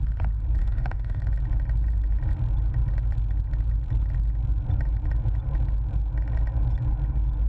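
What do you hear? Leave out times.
Steady, loud low wind rumble and rolling road noise picked up by a GoPro on the handlebars of a cyclocross bike in motion.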